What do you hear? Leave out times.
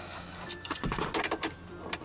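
Socket ratchet clicking in bursts as a bolt is turned, with clinks of the socket and tools against metal.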